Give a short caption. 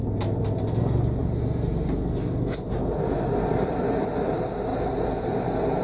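Oxy-acetylene welding torch being lit and adjusted.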